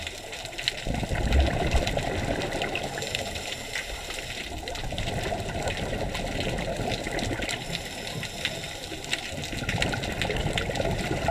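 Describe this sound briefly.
Scuba breathing through a regulator underwater.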